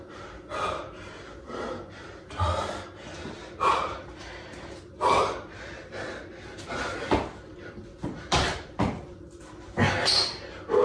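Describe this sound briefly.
A man breathing hard from exertion.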